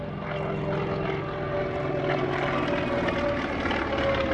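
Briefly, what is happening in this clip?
Pratt & Whitney R-1830 Twin Wasp radial piston engines of CAC Boomerang fighters flying past, a steady propeller drone.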